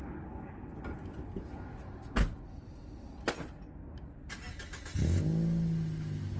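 A car engine starts about five seconds in, flaring briefly and settling into a steady low idle. Before it, low background noise with a sharp knock about two and a half seconds in.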